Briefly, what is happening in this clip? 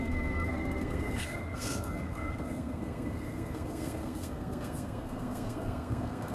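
Tram running along its rails, heard from inside the driver's cab: a steady low rumble.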